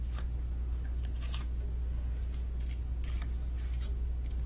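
A few brief, faint crinkles of a thin paper embellishment being handled and tucked onto a scrapbook page, over a steady low hum.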